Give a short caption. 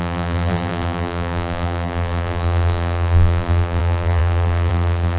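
Birds singing in rapid, repeated chirping trills over a steady outdoor rush with a low rumble.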